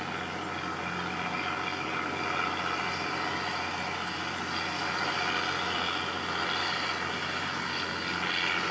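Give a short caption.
Steady background noise of road traffic, an even rumble and hiss that holds throughout.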